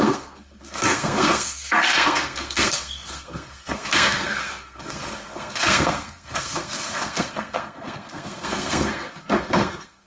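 Cardboard shipping box being torn open by hand: tape pulled off, and flaps rustling and scraping in quick irregular strokes, with sharp knocks of cardboard against a wooden tabletop.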